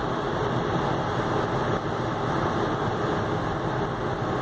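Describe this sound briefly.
Inside the cabin of an Audi with a diesel engine and automatic gearbox cruising at about 90–100 km/h: a steady engine drone at around 2,000 rpm mixed with road and tyre noise.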